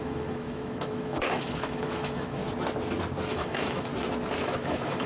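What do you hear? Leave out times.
Irregular clicks and taps of a trim channel being pushed onto the edge of a pinball backglass.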